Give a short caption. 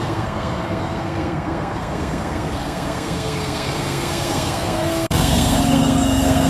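Radio-controlled model airplane's propeller motor droning as the plane flies overhead, its pitch wavering as it manoeuvres.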